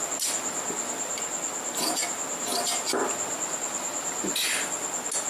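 Large steel tailor's shears cutting through cotton fabric in a few short snips, with the cloth rustling as it is handled and smoothed on the table.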